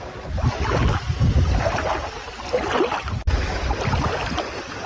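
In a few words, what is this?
wading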